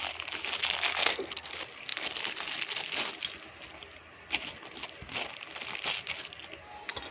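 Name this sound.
plastic packaging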